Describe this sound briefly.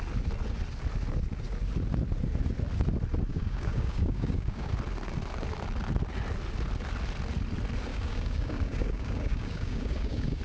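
Loud, rumbling wind buffeting the microphone of a bike-mounted camera while riding, steady and unbroken throughout.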